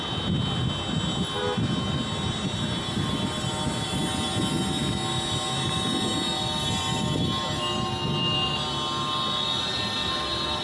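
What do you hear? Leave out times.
Semi-trucks driving past with their diesel engines running, sounding long, held air-horn blasts.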